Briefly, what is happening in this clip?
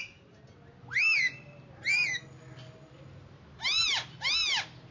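Green ringneck-type parakeets giving loud, harsh screeching calls: seven short calls, each rising and falling in pitch.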